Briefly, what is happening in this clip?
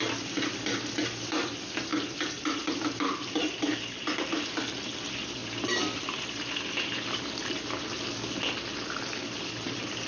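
Battered chicken strips deep-frying in oil in a wok, a steady sizzle.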